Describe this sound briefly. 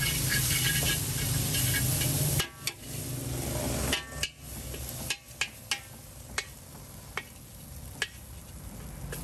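Mee goreng being stir-fried in a large black wok: a metal spatula scrapes and clanks against the wok over sizzling.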